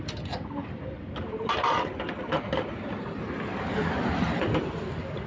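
Light metal clicks and handling noise of a new piston ring being worked out of an engine's cylinder liner, with a louder short clatter about one and a half seconds in and a soft hiss rising after it.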